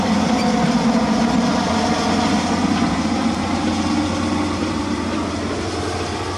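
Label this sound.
diesel locomotive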